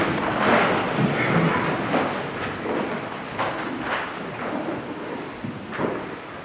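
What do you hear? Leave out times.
Congregation sitting down in church pews after the Gospel: a rustling, shuffling noise of clothing, feet and benches, with a few knocks, that dies away gradually.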